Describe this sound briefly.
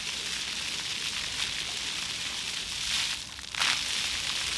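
Floor fountain's water jets splashing onto wet paving stones, a steady spatter whose level drops and swells several times.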